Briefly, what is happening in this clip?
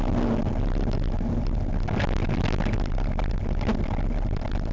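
Rush of wind on the microphone and rumble of a gravity-powered speeddown cart's small tyres on tarmac as it coasts downhill at speed.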